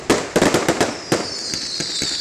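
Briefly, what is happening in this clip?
Consumer fireworks fired from the ground close by: rapid runs of sharp bangs and pops as multi-shot cakes send shots skyward, broken by stretches of high hissing crackle.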